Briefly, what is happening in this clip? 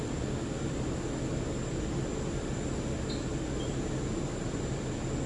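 R179 subway train running on the track: a steady rumble of wheels and motors.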